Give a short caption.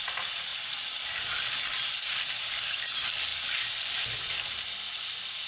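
Clams sizzling in hot olive oil with shallot in a pot over a gas flame, a steady loud hiss.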